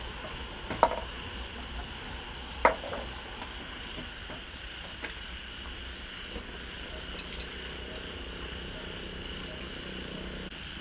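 Steady high chirring of a night cricket and insect chorus, with two sharp clinks about a half and two and a half seconds in and a few fainter clicks later.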